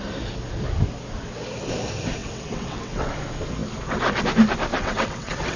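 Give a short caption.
Water running down a washbasin drain.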